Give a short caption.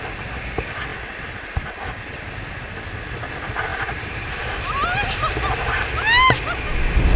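Wind rushing over the microphone in flight under a paraglider.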